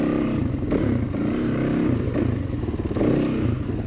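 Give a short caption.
Dirt bike engine revving up and down while being ridden along a rough trail, with clatter from the bike over the bumpy ground.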